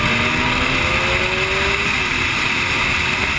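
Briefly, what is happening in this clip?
Motorcycle engine at speed on a race track, heard through heavy wind rush on an onboard camera.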